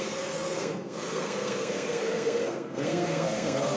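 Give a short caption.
Flat-bed screen printing machine running at its 1000 speed setting, the squeegee carriage sweeping across the screen.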